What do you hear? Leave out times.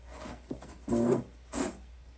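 A few short rubbing and scraping noises close to the microphone, as objects on a shelf are handled, in about four separate strokes.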